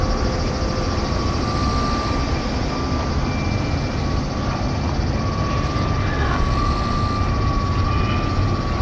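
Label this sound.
ambient noise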